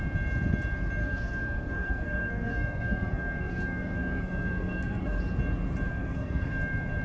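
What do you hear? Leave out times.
Railroad grade-crossing warning bell ringing in a steady, unbroken high tone while the gates are down.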